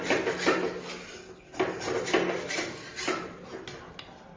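Spatula scraping and knocking against the inside of a karai (wok) as a rice pancake is loosened and lifted out: a run of short scrapes and clinks that thins out near the end.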